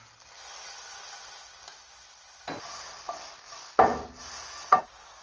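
Chopped chicken and vegetables sizzling lightly in a hot nonstick frying pan over a gas flame. In the second half the pan is tossed, with a few sharp knocks and scrapes, the loudest about three and a half and four and a half seconds in.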